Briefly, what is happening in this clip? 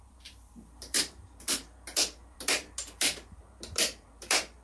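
Circuit breakers in a Siemens panel being switched on by hand one after another.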